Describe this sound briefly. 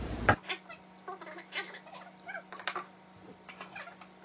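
Forks and cutlery clinking against plates during a meal, in scattered short clicks, with a few faint short high-pitched cries bending in pitch between them and a steady low hum underneath.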